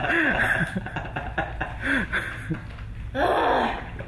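A person's voice in short fragments: a few brief voice sounds, then a loud breathy exhale about three and a half seconds in, and a word starting right at the end.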